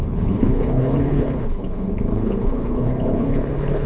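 Fiat Egea's 1.6 MultiJet four-cylinder turbodiesel accelerating at full throttle, heard from inside the cabin. The engine note climbs, drops as the dual-clutch automatic shifts up about two seconds in, then climbs again.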